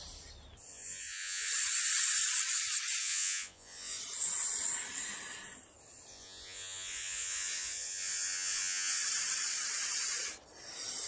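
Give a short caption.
Steady hissing noise, mostly high-pitched, that drops out suddenly several times and comes straight back, with a low hum under parts of it.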